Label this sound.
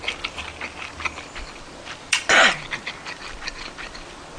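slurping noodles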